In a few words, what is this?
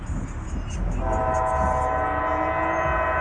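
train horn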